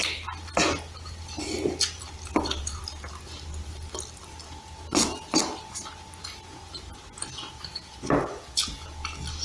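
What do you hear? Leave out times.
Close-up eating: a metal spoon and fork clicking and scraping against a tabletop at irregular intervals, with chewing of mouthfuls in between.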